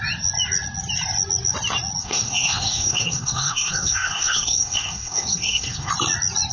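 Small birds chirping over and over, with a steady high-pitched insect drone behind them and a single faint click about one and a half seconds in.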